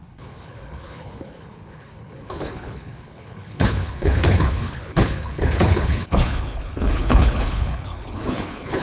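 BMX bike and rider crashing onto a resi foam landing ramp on a failed flare: about three and a half seconds in, a run of heavy thumps and slams begins and goes on for several seconds as the bike and rider hit the ramp and tumble down it.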